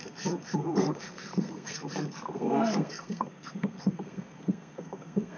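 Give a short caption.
Irregular small knocks, clicks and water slaps around a plastic fishing kayak during a fight with a big fish on rod and reel.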